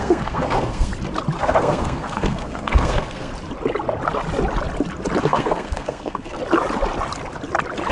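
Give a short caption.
Kayak paddle strokes, the blades dipping and splashing into lake water on alternate sides as the kayak is paddled along, with water moving along the hull.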